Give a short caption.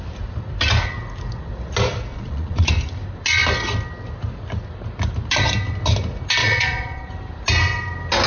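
Metal slotted spatula stirring chicken and curd in a hammered copper pot, its edge knocking and scraping against the pot in irregular clinks, some ringing briefly.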